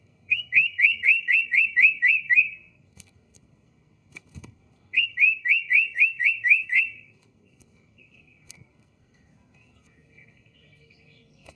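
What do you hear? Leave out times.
Common iora (cipoh) singing.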